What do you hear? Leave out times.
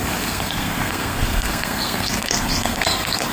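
A plastic zip-top freezer bag crinkling and clicking in the hands as air is pressed out of it and its zipper is pressed shut.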